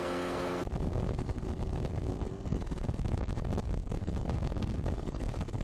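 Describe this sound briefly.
Wind roaring over the camera microphone of a motorcycle ridden flat out in top gear, a dense steady rush.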